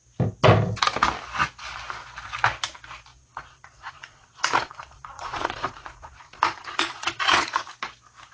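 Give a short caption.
Cardboard packaging being handled and pulled apart.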